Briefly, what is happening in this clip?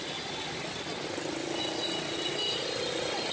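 City street ambience with motor scooters and cars passing.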